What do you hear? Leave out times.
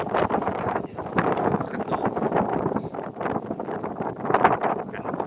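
Wind buffeting the microphone in uneven gusts, with a person's voice talking indistinctly underneath it.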